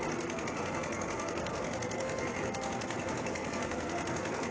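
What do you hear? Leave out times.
Loud, fast, unbroken drumming, like the tasha drums played at Muharram stick-fighting displays, over the din of a large crowd.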